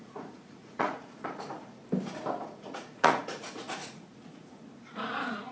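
A quick series of sharp knocks and clatters, the loudest about three seconds in, followed near the end by a short pitched sound.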